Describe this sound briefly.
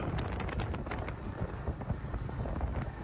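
Motorbike engine running steadily while riding over a dirt road, with wind buffeting the microphone.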